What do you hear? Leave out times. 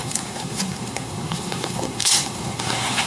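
A zip tie being pulled tight around a strut dust boot.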